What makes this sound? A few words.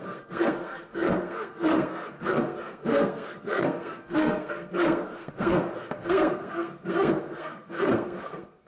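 hand saw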